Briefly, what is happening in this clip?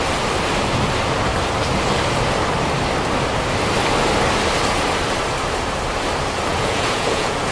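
Torrential rain driven by strong wind, a steady rushing noise, heard through window glass.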